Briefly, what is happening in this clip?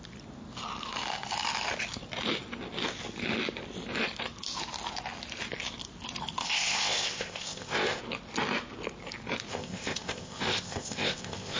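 Close-miked eating of a fried samosa.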